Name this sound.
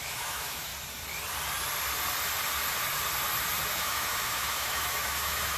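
electric drill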